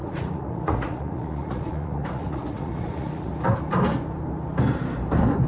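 A handful of short knocks and thumps as household things are handled and set down on furniture and a wooden floor, the loudest near the end.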